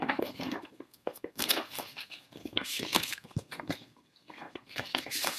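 Paper sketchbook pages being turned and handled, rustling in several short bursts with brief pauses between them.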